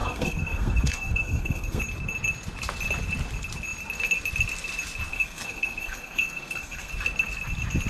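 Footsteps and the rustle and crunch of dry ferns and undergrowth as someone moves quickly on foot through a forest slope, with a steady thin high-pitched tone running underneath.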